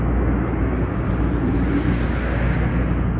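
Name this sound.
traffic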